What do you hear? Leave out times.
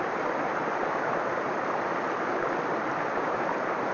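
A steady, even rushing noise like heavy rain or running water, unbroken and unchanging throughout.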